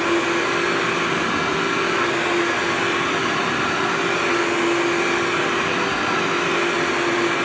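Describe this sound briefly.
Upright vacuum cleaner with a clear dust canister, running steadily while pushed back and forth over carpet.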